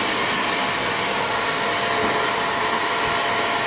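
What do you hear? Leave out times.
Shark NV600 Lift-Away upright vacuum cleaner running steadily, its motor noise carrying a fixed whine.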